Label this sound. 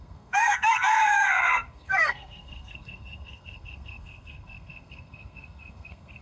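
rooster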